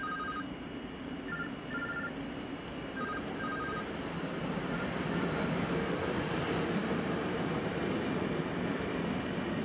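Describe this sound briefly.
A PKP Intercity passenger train running past close by at speed: a steady, loud rumble of coaches on the track.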